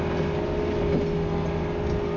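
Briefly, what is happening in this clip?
Takeuchi excavator's diesel engine running steadily with a constant hydraulic whine, heard from the operator's seat, and a few sharp clanks of the bucket and rock.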